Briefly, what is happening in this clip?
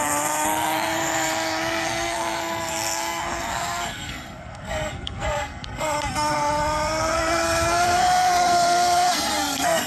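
Glow-fuel nitro engine of a Kyosho Inferno Neo ST 3.0 RC truggy running at high revs in a long held run with a slowly rising pitch.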